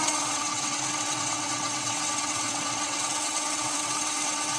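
CD Doctor disc repair machine running its repair cycle, its motor spinning the disc with a steady whirring hum. The pitch rises briefly and settles at the very start.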